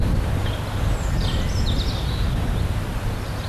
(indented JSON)
{
  "title": "Hope Valley, UK - Ladybower-Geese",
  "date": "2022-03-28 11:45:00",
  "description": "On a wooded headland at the northern end of the reservoir. Sunny spring day.",
  "latitude": "53.44",
  "longitude": "-1.75",
  "altitude": "270",
  "timezone": "Europe/London"
}